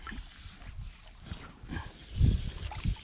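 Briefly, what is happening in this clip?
Shallow sea water sloshing around a wading angler's legs, with uneven low rumbles and rustles close to the microphone.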